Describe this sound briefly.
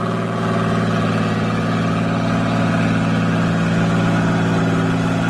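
Cummins 220 diesel engine of a four-axle truck-mounted Lima 65-T shovel's carrier running as the machine is driven. It runs steadily.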